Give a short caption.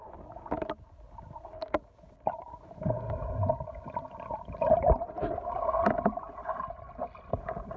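Muffled underwater sound picked up by a phone held below the surface: a steady low rumble of water moving around the microphone.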